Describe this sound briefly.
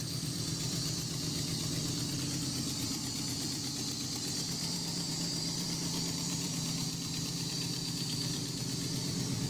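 Third-generation Camaro's cammed 5.0-litre V8 idling steadily, its vacuum leaks cured, at an idle the owner guesses is still a bit high.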